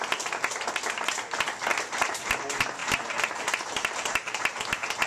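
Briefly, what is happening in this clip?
A congregation clapping and applauding.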